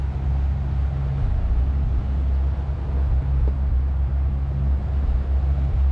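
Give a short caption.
Mercury outboard motor running steadily at speed with the boat under way, a low hum over the rush of wind and churning water.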